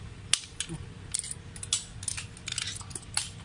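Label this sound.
clam shells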